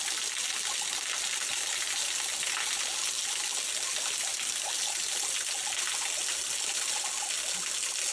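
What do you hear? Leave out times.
Waterfall spilling down a mossy rock face into a pool: a steady hiss of falling and splashing water.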